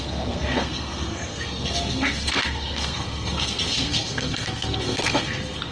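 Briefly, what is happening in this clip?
Birds calling faintly in the background, with a few sharp clicks and taps.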